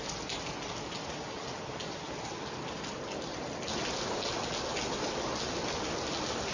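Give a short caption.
Steady rain falling on a surface, an even hiss dotted with many distinct drop ticks.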